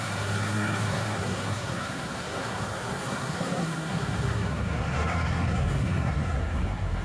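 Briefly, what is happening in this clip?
Large tundra vehicle driving over snow-covered tundra: its engine runs with a steady low drone under a broad road and tyre noise.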